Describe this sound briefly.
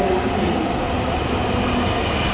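Kintetsu 80000 series 'Hinotori' limited express pulling into an underground platform and slowing: wheels and running gear rumble, a motor whine falls gently in pitch as it decelerates, and a high steady squeal sits over it.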